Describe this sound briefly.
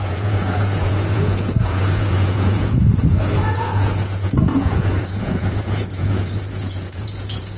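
Batter-coated stuffed bread sizzling steadily as it deep-fries in hot oil in a steel kadai, with a steady low hum underneath.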